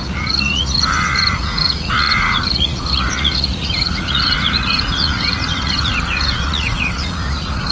Grozon, France - Into the fields
Into the field early on the morning, sound of the wind, a few background noise of the road, and sometimes a discreet (so beautiful) Yellowhammer.
Poligny, France, 15 June 2017